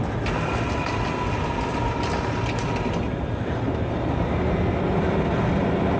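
Engine of a high-centered off-road SUV running under load as it tries to drive off the rock, its wheels spinning. It gets louder from about four and a half seconds in.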